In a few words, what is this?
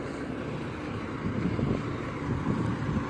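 forklift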